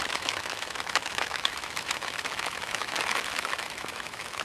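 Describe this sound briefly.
Steady rain falling on the garden soil and grass, a continuous hiss made of many small drop ticks.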